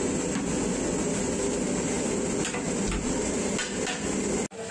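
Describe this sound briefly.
A long slotted metal ladle stirring prawns in a large aluminium pot, knocking and scraping against the pot's metal sides several times over a steady rushing noise from the gas burner.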